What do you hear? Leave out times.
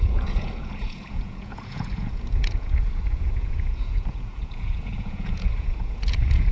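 Wind noise on the microphone over waves washing and splashing against a sea kayak's hull as it runs downwind through choppy water, with a few sharp ticks here and there.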